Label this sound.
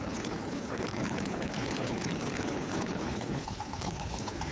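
engine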